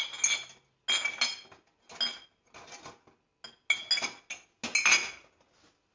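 Ceramic mugs and dishes being set into a chrome wire dish rack, clinking against the metal wire and each other in about six short clattering bursts with a bright ring. A short dull knock at the very end.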